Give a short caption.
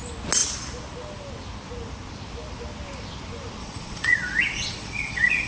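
A golf driver striking the ball off the tee.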